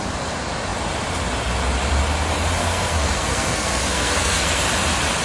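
Street traffic: a steady hiss of road noise, with a vehicle's low rumble swelling about one and a half seconds in and easing off again.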